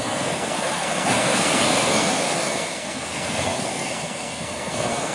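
Small waves washing up onto a sandy beach: a steady rush of surf that swells a little about a second in.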